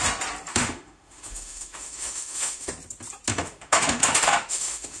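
Aluminium foil crinkling and rustling as a foil-wrapped fish is handled and set into a metal rack, with light clicks and knocks. The noise comes in bursts: loud at first, softer in the middle, then loud again about four seconds in.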